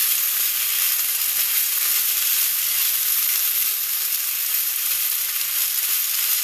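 Diced potato, sweet potato and turkey sausage hash sizzling steadily in a hot pan as a spatula stirs and scrapes through it.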